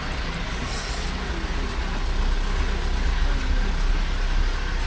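Car engine and road noise heard from inside the cabin while driving slowly: a steady low rumble.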